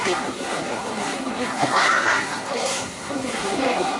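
Indistinct chatter of several overlapping voices, with one higher voice rising out of the babble about two seconds in.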